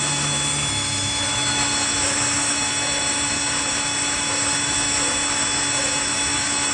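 Electric drill running at a steady speed, its motor whining evenly, while its bit grinds a groove into the inner face of a scooter's clutch bell, with a continuous scraping noise underneath.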